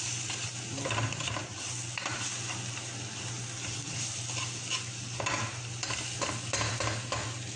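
Chicken pieces sizzling in a nonstick pot as a wooden spatula stirs and turns them, with scrapes and light knocks of the spatula against the pot every second or so.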